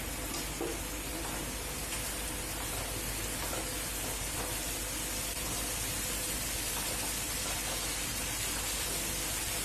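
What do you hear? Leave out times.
Onions, capsicum and ginger-garlic paste sizzling in oil in a frying pan: a steady hiss that grows gradually louder.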